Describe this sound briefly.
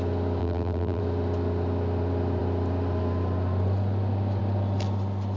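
Excavator's diesel engine running steadily, heard from inside the operator's cab.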